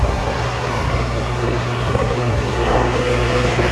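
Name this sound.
bus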